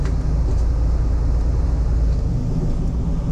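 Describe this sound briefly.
Articulated DAB city bus's diesel engine pulling and running steadily under way, heard from the driver's cab.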